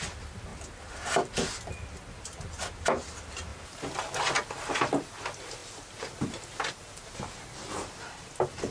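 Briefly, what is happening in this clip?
Wooden bowls, utensils and vegetables being handled on a plank table: scattered sharp knocks and clatters, some in quick clusters.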